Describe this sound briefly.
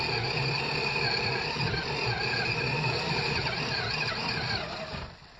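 Radio-controlled Axial Wraith crawler's electric motor and gears whining as it drives over dry leaves and snow, in spurts: several short bursts.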